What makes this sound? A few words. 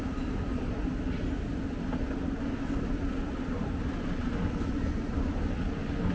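escalator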